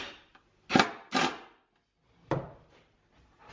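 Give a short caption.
Cordless DeWalt impact driver driving screws into pine boards, in several bursts of rapid hammering.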